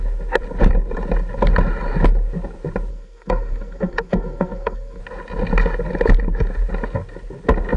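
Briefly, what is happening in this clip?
Off-road motorcycle engine running at low speed over rough ground, the throttle rising and falling, with frequent sharp knocks and rattles as the bike jolts over rocks. Some wind on the microphone.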